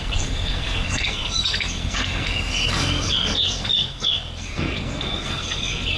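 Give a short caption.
Many young poultry chicks peeping and cheeping together.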